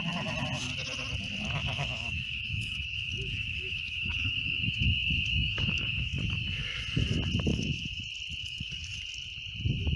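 Sheep bleating near the start, over a steady high-pitched night chorus that runs throughout, with low rustling and bumps later on.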